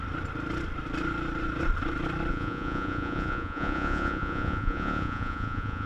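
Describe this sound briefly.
Dirt bike engine running as the bike is ridden along a rough dirt trail, its note rising and falling with the throttle, heard from the rider's helmet. Occasional sharp knocks and clatters from the bike hitting bumps.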